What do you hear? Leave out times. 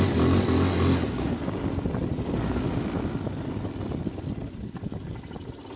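Keeway 250 ATV engine running under way, heard from the handlebars, its note rising and falling as the throttle is opened and eased off.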